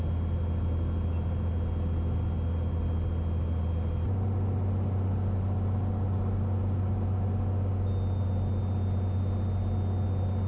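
Cessna 182T's six-cylinder Lycoming IO-540 engine and propeller droning steadily in the cabin on final approach. The drone shifts slightly in pitch about four seconds in.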